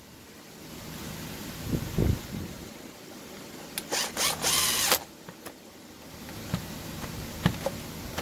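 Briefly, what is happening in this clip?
Hitachi NV83A2 coil framing nailer being reassembled: metal parts knocking and clicking, with a cordless drill/driver running in short bursts to drive in the housing bolts.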